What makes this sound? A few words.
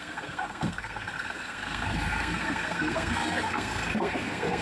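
truck engine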